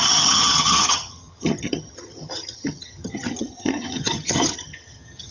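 Handling noise at a workbench: a loud rustling scrape for about a second and a half, then scattered light clicks and taps as a small aluminium heatsink and hand tools are picked up and moved, with one sharper click near the end.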